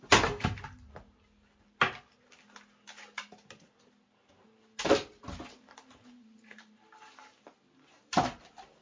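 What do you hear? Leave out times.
Larch rounds being split by hand with an axe: sharp wooden knocks of the axe biting into the wood and split billets clattering onto the woodpile. There are four loud knocks, the first the loudest, with smaller clunks in between.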